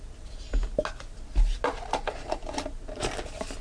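A stack of thick trading cards handled and set down on a table: light sliding and rustling with a few sharp taps and clicks.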